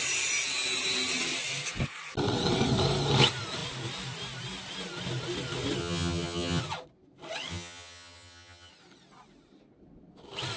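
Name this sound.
electric drill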